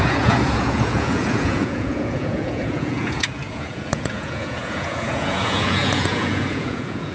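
A heavy diesel engine running steadily, louder in the first half, with a few sharp clicks in the second half.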